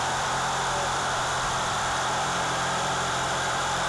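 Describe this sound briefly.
Corded electric jigsaw running steadily as it saws through a wooden board.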